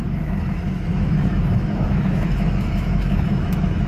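Pickup truck running at low speed over a gravel road, heard from inside the cab: a steady low drone with a light, even road noise and a few faint ticks.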